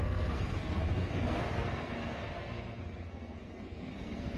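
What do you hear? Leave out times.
Freight train passing at speed.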